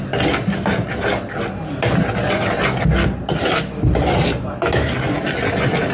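Metal spoon stirring jaggery into ginger curry in an unglazed clay pot, scraping again and again against the pot's rough inner wall in a series of irregular strokes.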